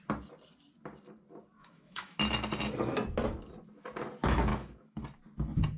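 Hard plastic parts of a cordless LED spotlight being pulled apart and set down on the workbench: a string of clicks, rattles and knocks, the loudest about two-thirds of the way in.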